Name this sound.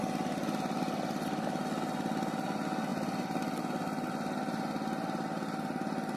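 power tiller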